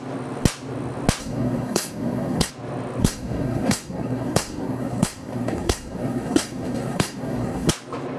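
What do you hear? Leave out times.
Marx generator firing repeatedly.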